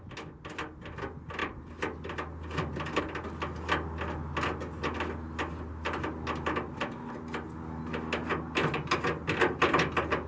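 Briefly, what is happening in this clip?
A socket ratchet clicking rapidly and almost without pause as 10 mm bolts are unscrewed from the underside of a Jeep hood, over a steady low hum.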